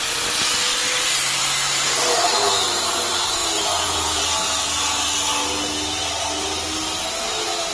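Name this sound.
angle grinder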